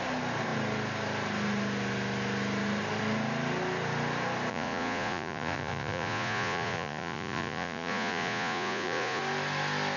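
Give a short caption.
357-cubic-inch Gen II LT1 small-block Chevy V8 with a Holley 750 carburetor running on an engine dyno.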